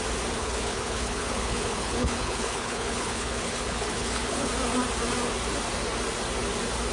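Honeybees from an opened hive buzzing in a steady, droning hum. A single sharp thump sounds about one and a half seconds in.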